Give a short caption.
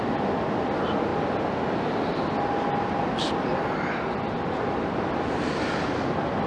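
Steady rushing background noise of a large stone-and-plaster mosque hall.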